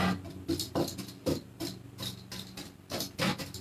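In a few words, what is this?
paint dabbing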